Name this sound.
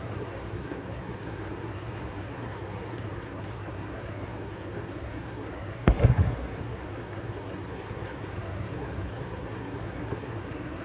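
fireworks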